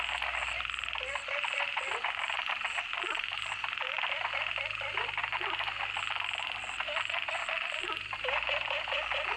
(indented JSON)
{
  "title": "江山樂活, 桃米里Nantou County - Ecological pool",
  "date": "2016-04-19 20:02:00",
  "description": "Ecological pool, Various types of frogs, Frogs chirping\nZoom H2n MS+XY",
  "latitude": "23.93",
  "longitude": "120.89",
  "altitude": "769",
  "timezone": "Asia/Taipei"
}